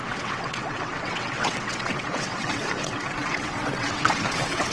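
Steady rush of river water and wind on the microphone around a bamboo raft, with small splashes as cormorants go into the water.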